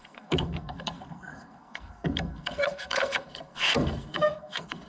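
One-handed bar clamp being fitted and tightened on a wooden board: irregular clicks and knocks with wood rubbing, and a couple of brief creaks as the board is drawn into place.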